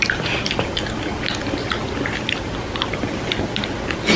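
A person chewing food close to the microphone: small scattered wet clicks and crunches from the mouth.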